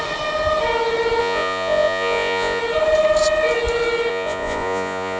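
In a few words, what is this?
siren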